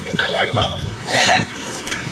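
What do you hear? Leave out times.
A wrecked motorcycle being lifted down off a wooden handcart by several men.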